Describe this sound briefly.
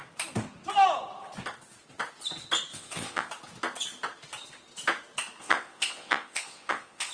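Table tennis rallies: the ball clicking sharply off the players' bats and bouncing on the table in quick, irregular exchanges, with short breaks between points.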